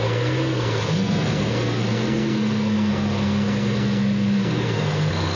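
Lamborghini Aventador SVJ's V12 engine running at idle. It is blipped up about a second in, held at the higher revs for a few seconds, and drops back to idle near the end.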